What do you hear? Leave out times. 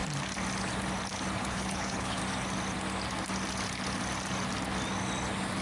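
Steady low hum over an even wash of noise.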